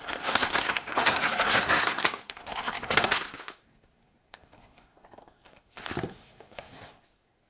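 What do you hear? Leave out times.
Plastic-wrapped fortune cookies rustling and crinkling as they are taken from a cardboard box and one wrapper is pulled open. The crinkling comes in two long stretches with scattered short bursts between them.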